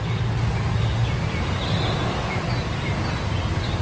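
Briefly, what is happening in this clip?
Outdoor garden ambience: a steady low rumble with a few faint bird chirps now and then.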